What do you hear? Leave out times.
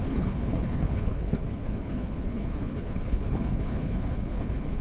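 Airbus A330-200 cabin noise in flight, heard from a window seat beside the wing: a steady deep rumble of the jet engines and airflow, with a faint steady tone above it.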